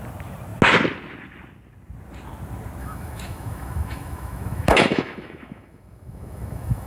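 Two rifle shots about four seconds apart, each a sharp crack followed by a short echoing tail.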